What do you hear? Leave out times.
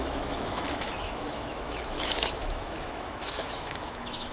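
Hand picking small wild herbs from a garden tub: leaves rustling and stems plucked with short snapping clicks. Birds chirp briefly now and then in the background.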